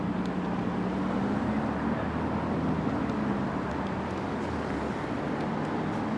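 Steady street traffic noise with a vehicle engine humming nearby, the hum easing off about five seconds in.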